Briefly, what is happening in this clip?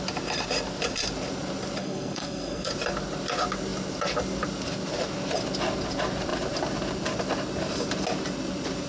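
Hands working an external hard drive enclosure apart to get its cover off: irregular small clicks and knocks of its parts.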